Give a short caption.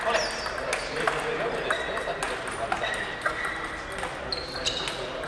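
Table tennis balls clicking off rackets and tables in a rally, a series of short sharp knocks, some with a brief ringing ping.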